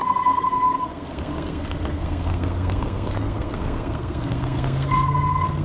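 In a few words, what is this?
bicycle brake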